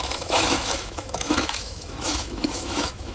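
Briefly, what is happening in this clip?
A person biting and chewing blocks of shaved ice: a continuous run of crisp crunches.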